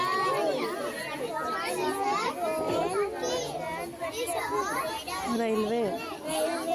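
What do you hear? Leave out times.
Many children talking at once: a continuous babble of overlapping young voices.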